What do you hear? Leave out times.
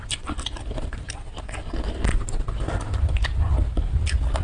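Close-miked eating of spicy instant noodles in soup with meatballs and boneless chicken feet: wet chewing and biting with many sharp mouth clicks and occasional crunches.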